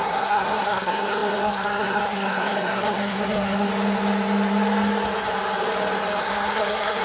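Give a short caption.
Small battery motor of a toy stand mixer whirring steadily as its beaters spin.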